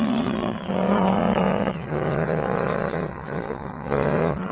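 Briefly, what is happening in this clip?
A car engine held at high revs, its pitch dipping and surging in waves, as the car spins doughnuts on paving with its tyres smoking and squealing.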